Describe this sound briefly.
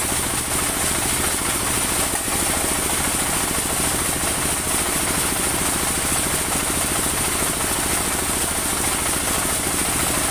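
Engine-driven band sawmill running, its blade cutting a saman (rain tree) log, with a steady high hiss over the engine.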